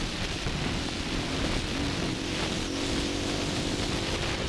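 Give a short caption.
KTM dirt bike engine running under way along a sandy track, with heavy wind noise on the microphone.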